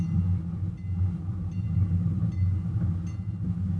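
Miniature railway locomotive running as the train rolls slowly, its engine a steady low hum, with a bell ringing a little more than once a second.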